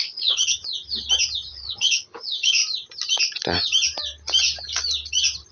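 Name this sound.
rooster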